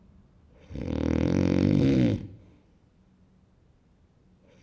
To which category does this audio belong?
Sound effects > Human sounds and actions